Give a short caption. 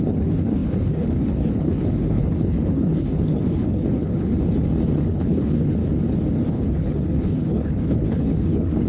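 Steady low roar of jet engines and rushing air heard inside an airliner cabin as the plane climbs after takeoff.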